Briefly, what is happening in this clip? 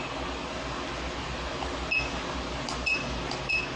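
CTG-9000FN coating thickness gauge giving short, high key beeps as its buttons are pressed. There are about seven beeps at irregular intervals while a calibration value is keyed in, with a few faint clicks among them.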